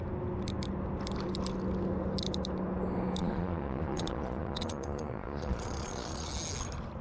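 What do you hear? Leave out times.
Small Okuma ultralight spinning reel being cranked close to the microphone to bring in a hooked small bass.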